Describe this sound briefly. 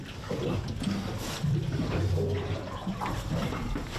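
Wet sloshing and scraping as hands grapple on the aluminium boat deck.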